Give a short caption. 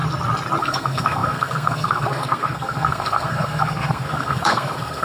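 A thick tomato-sauce chicken stew boiling in an open pot: a steady bubbling with scattered small pops.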